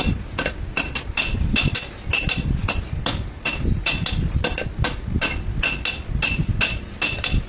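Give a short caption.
Blacksmith's hand hammer beating a red-hot steel chopping blade, forged from an old power-tiller tine, on a steel anvil.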